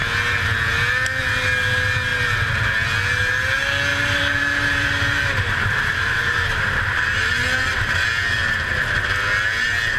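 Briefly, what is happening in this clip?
A 1981 Arctic Cat El Tigre 6000's 500cc two-stroke engine running hard at racing speed. Its pitch dips and climbs again several times as the revs fall and rise. A steady high whine runs with it.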